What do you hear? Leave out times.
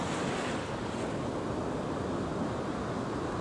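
Ocean surf breaking and washing in over the sand, a steady rushing that swells in hiss a few times as waves come in, with wind buffeting the microphone.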